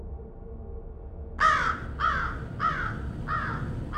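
A crow cawing in a quick series: about four harsh caws roughly half a second apart, starting about one and a half seconds in, over a faint low hum.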